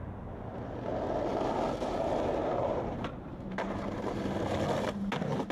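Skateboard wheels rolling on pavement, growing louder from about a second in, with a few sharp clacks of the board hitting the ground in the second half.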